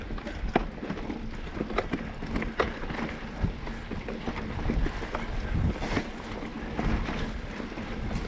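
Mountain bike being ridden on a dirt trail: wind buffeting the microphone over a low rumble, with scattered clicks and knocks from the bike.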